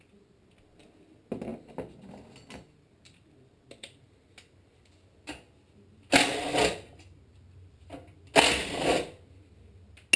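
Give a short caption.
Cordless drill-driver run in about five short bursts, backing screws and bolts out of a small engine's sheet-metal shroud, with light clicks and clatter of metal parts being handled in between.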